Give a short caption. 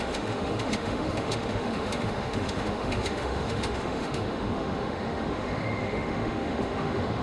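Steady jet airliner cockpit noise on approach: a constant rush of airflow and engine noise.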